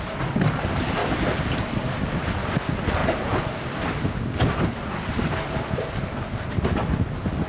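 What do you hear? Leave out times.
Wind buffeting the microphone over water rushing and splashing along the hull of a Leopard 42 sailing catamaran under way.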